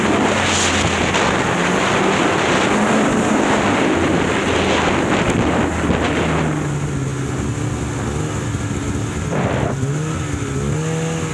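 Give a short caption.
Snowmobile engine revving up and easing off a couple of times.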